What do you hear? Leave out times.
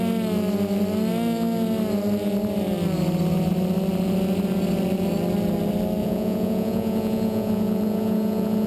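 DJI Flame Wheel F450 quadcopter's motors and propellers whirring close to the onboard camera, a loud hum made of several pitches. The pitches hold steady.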